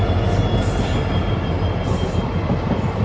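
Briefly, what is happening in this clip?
EMD WDP-4D diesel locomotive's two-stroke engine droning as it hauls a passenger train in.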